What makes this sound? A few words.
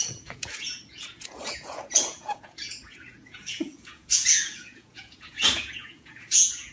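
parrot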